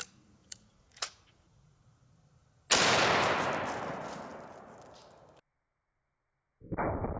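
A few faint clicks as the double-barrel 500 Nitro Express rifle is loaded and closed, then, a little over two and a half seconds in, a single loud shot from it, its echo dying away for a couple of seconds before cutting off. About a second later a muffled, steady rumble starts.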